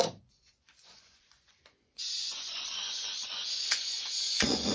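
Handheld gas torch: gas hissing steadily from the nozzle once the valve is opened, a single click of the igniter, then the flame catches with a sudden, louder, steady rushing sound near the end.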